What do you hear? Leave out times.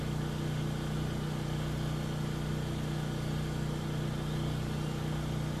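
Large portable generator engine, a 14,500-watt Westinghouse, running steadily at a constant pitch with an even hum.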